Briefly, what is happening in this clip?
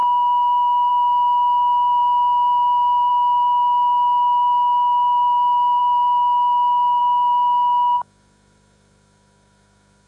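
Video-tape line-up test tone played with colour bars, the reference tone for setting audio levels.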